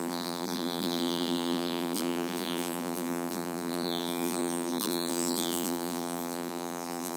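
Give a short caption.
Songbirds chirping and singing over a steady low background rush, with a handful of short sharp clicks as a scandi-ground puukko knife shaves a birch branch.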